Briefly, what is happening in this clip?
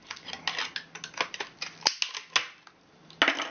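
Plastic case of an HP HSTNN-IB51 laptop battery pack being pried and broken apart with pliers and a screwdriver: a long irregular run of sharp cracks and snaps, with a few stretches of scraping and rattling.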